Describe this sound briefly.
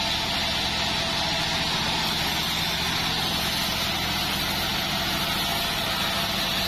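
Band sawmill running steadily, its blade sawing lengthwise through a joar wood log, over the machine's even low hum and a steady hiss.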